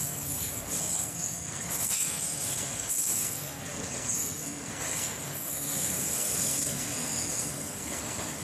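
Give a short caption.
Freight train of autorack cars rolling past, its wheel flanges squealing in high, wavering tones that come and go over the steady rolling noise of the wheels on curved track.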